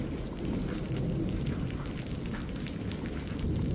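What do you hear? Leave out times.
Heavy rain hissing and splashing steadily on a wet surface.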